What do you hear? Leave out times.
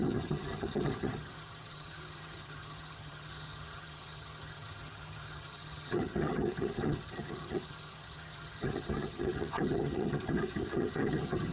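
A gecko's feet scratching and scrambling on the mesh netting right over the microphone, in four bouts of close, scratchy rustling.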